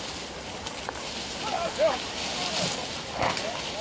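A beater pushing through brambles and long grass, with the undergrowth rustling and crackling and a few short wordless calls about two seconds in. A sharp crack about three and a half seconds in is the loudest sound.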